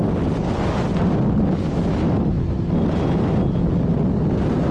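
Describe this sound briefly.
Heavy wind noise on the microphone at highway speed over the steady drone of a KTM RC200's single-cylinder engine held at full throttle, up against its rev limiter at about 135 km/h.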